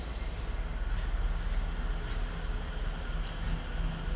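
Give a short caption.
Shunting diesel locomotive's engine running with a steady low rumble as it moves slowly with a rake of passenger coaches, with scattered faint clicks.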